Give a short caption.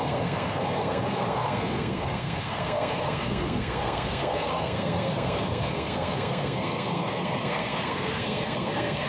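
Pressure washer lance spraying water onto a car's bodywork, a loud, steady hiss of the jet.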